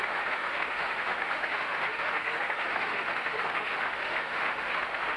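Television studio audience applauding: a dense, steady patter of many hands clapping.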